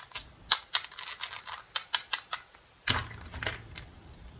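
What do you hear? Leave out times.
Hard plastic toy play food clicking and tapping as the pieces are handled, pulled apart and set down on a wooden toy cutting board: scattered short clicks and knocks that come in clusters.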